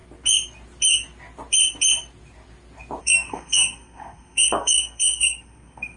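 Squeaky dog toy squeaking in about eleven short, high squeaks in quick clusters as a toy poodle bites and paws at it, with soft scuffing of the toy against the floor mat between squeaks.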